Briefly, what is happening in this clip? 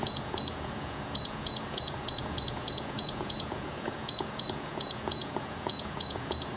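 iCarsoft i930 handheld diagnostic scanner beeping at each key press as its menu is scrolled.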